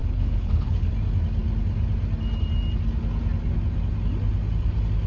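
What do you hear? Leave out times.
Scania OmniLink K230UB bus under way, heard from inside near the rear: a steady low rumble from the diesel engine and ZF automatic gearbox, with a faint droning hum, at fairly even speed.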